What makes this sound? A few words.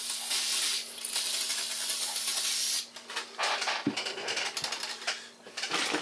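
aerosol spray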